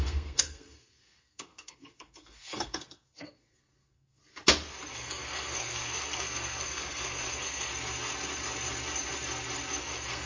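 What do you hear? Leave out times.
Metal lathe running as it turns a steel spacer to length.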